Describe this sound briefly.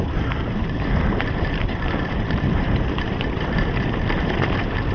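Wind rushing over the camera microphone while a mountain bike's tyres rumble along a dirt singletrack, with the bike rattling over the bumps.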